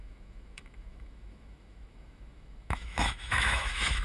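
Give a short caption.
Handheld camera handling noise: a low rumble with scattered small knocks and scrapes.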